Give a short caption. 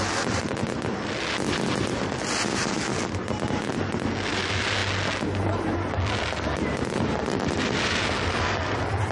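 Fireworks going off: a dense, unbroken run of bangs and crackles.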